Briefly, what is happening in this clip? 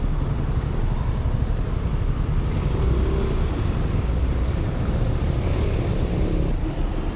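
Steady riding noise of a small motor scooter on a town road, picked up by an action camera's built-in microphone: a low, continuous rumble of engine, wind and passing traffic.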